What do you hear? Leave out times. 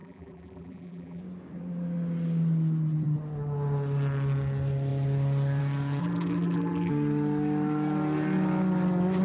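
Alfa Romeo Giulietta Veloce TCR race cars with turbocharged 1742 cc in-line four-cylinder engines passing at speed, one after another. Their engine note falls and rises with throttle and gear changes, and changes abruptly several times between passes.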